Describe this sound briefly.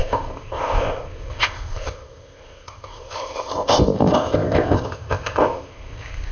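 Kitchen handling sounds: plastic cling film rustling as it is pulled out and laid on the countertop, with a metal spoon knocking against a stainless steel mixing bowl. A few sharp clinks and knocks.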